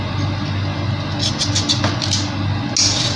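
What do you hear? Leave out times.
Kitchen knife paring the green skin off a hand-held piece of watermelon rind.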